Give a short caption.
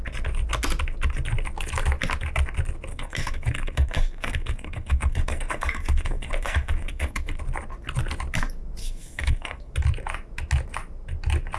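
Rapid, continuous typing on a gasket-mounted CIDOO ABM066 Alice-layout mechanical keyboard fitted with pre-lubricated CIDOO Silent Blue linear switches. The keystrokes are a quiet, smooth-sounding stream of separate clicks.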